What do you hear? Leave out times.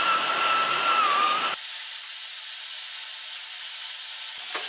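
Cordless drill boring a hole into a hardwood log frame.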